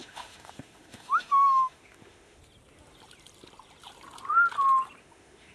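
A man whistling at a woman to catch her attention, twice: each time a quick upward glide followed by a shorter, slightly lower held note, the first about a second in and the second about four and a half seconds in.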